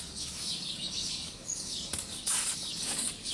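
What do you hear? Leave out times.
Many small birds chirping in a continuous, busy chorus.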